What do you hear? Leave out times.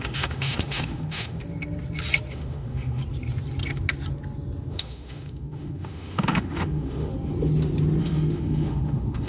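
Hand ratchet clicking in quick runs as T30 Torx bolts are run down on a fuel rail.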